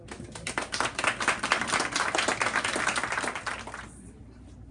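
Audience clapping: a dense patter of claps that builds over the first second, then stops suddenly about four seconds in.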